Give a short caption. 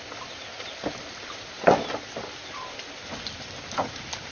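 Chickens clucking.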